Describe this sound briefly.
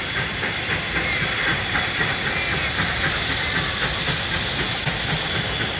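NSW 59-class 2-8-2 steam locomotive 5917 approaching with a train: steady steam hiss with a faint regular beat, growing louder as it nears.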